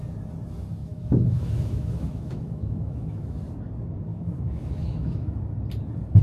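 Steady low rumble inside a moving cable-car gondola as it runs along the cable, with a thump about a second in and a sharp knock near the end.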